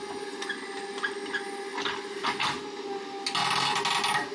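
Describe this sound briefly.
JCB 3DX backhoe loader's diesel engine running at a steady hum while the backhoe digs, with frequent clunks and knocks from the bucket and arm.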